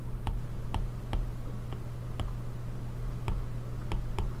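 Stylus tip tapping and clicking on a tablet's glass screen while handwriting, a string of faint, irregular sharp clicks at about two to three a second.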